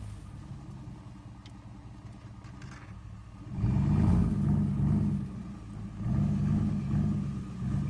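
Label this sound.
truck engine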